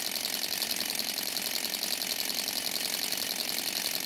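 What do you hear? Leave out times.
Alcohol-fired model Stirling engine running steadily, with a rapid, even mechanical clatter.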